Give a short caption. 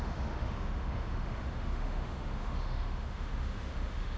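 Steady road traffic noise: a continuous low rumble of passing cars and buses.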